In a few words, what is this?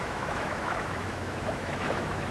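engine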